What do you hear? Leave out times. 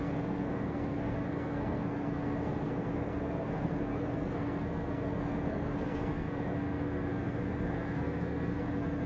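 Inside a moving Volvo B7TL double-decker bus: a loud, steady whine from the engine cooling fan, held at one pitch, over the running engine and road rumble.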